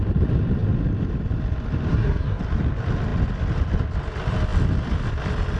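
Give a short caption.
1977 Gleaner M2 combine running steadily while its corn head takes in rows of standing corn: a loud, dense machine din with a constant hum.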